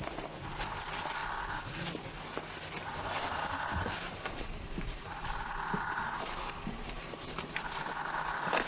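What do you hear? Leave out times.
Crickets chirring in a continuous high-pitched trill.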